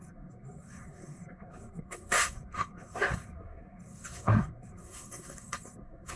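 Off-camera kitchen handling: plastic cling wrap rustling as it is handled to cover a bowl of dough, with a few knocks and a louder thump about two-thirds through.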